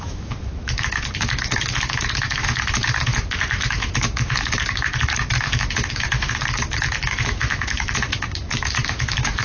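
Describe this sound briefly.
Fast continuous typing on a mechanical keyboard with Kailh BOX Jade clicky switches, a dense stream of crisp clicks. The board is tape-modded and foam-filled.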